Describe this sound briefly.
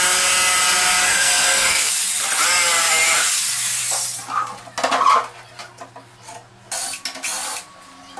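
Corded jigsaw cutting through a laminated cabinet bottom panel: a short run of cutting.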